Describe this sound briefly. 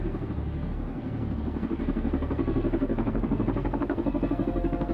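A low mechanical drone pulsing rapidly and evenly.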